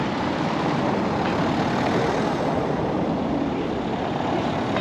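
A car driving past on a cobbled street, its tyres rumbling steadily over the stone setts, swelling a little as it comes near.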